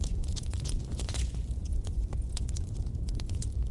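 Pot of meatball and vegetable soup simmering: scattered small pops and crackles over a steady low hum, with a sharper click near the end.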